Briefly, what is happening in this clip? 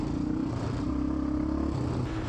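Yamaha Raptor 350 ATV's single-cylinder four-stroke engine running under way as the quad is ridden.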